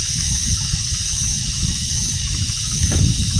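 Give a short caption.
Steady high-pitched hiss over a low rumbling noise, picked up through a phone's microphone, with a couple of soft bumps.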